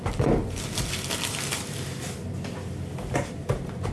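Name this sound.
plastic wrap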